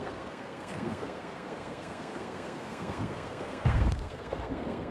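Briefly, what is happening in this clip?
Shallow river rapid rushing and splashing around a kayak as it runs into the whitewater, the water noise growing louder as the boat gets into the rough stretch.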